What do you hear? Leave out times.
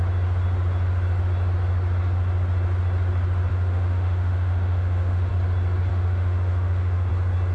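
A diesel locomotive's engine running with a loud, steady low drone that holds unchanged throughout.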